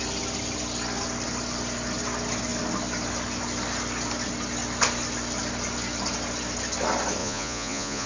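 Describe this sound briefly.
Aquarium filter and air bubbles: steady running, bubbling water over a low steady hum.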